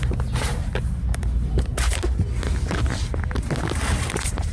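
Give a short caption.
Irregular rustling, crackling and sharp clicks of handling noise, the phone and clothing rubbing and knocking against cardboard boxes in a cramped space, over a steady low hum.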